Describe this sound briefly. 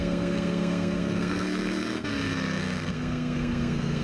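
Big-block Chevy V8 in a lawn mower running under way.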